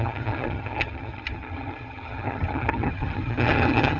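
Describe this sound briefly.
Wind buffeting the microphone of a camera mounted on a Nacra 5.8 catamaran, over water rushing and spraying past the hull at speed. The rushing swells in louder surges several times.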